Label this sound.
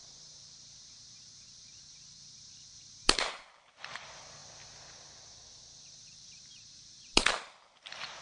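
pistol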